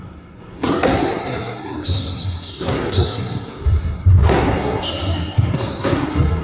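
Squash rally: a hard rubber squash ball cracked by rackets and smacking off the court walls roughly once a second, each hit echoing in the enclosed court. High shoe squeaks on the wooden floor and heavy footfalls come between the shots.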